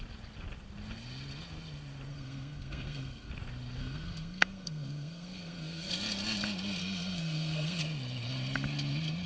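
Off-road race truck's engine approaching and passing close over a dirt track, its revs rising and falling several times as it drives through. The truck grows louder as it nears, and a hiss of tyres on gravel joins the engine in the second half.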